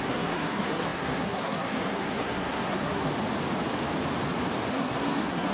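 Steady, loud rush of whitewater pouring through Bull Sluice, a boulder-choked rapid on the Chattooga River.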